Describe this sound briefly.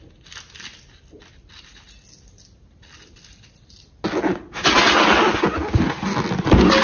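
Close-up hand-handling noise.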